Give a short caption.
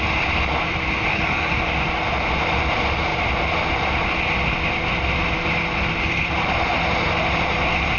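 Sport motorcycle's engine running at a steady highway cruise.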